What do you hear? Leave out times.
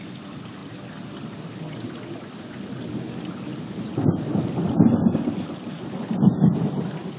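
Thunder rolling over steady rain.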